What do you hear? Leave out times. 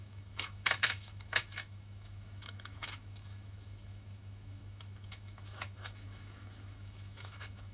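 Paper stickers being peeled off their backing sheet and pressed onto a journal page.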